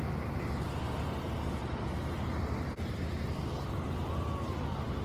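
Helicopter cabin noise: a steady loud drone of the engine and rotor. It breaks off for an instant about three seconds in.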